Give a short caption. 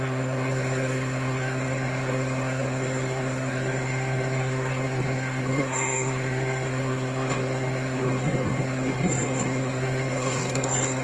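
Vögele Super 1800-1 tracked asphalt paver's diesel engine running at a steady speed as it crawls up the ramps onto a lowbed trailer.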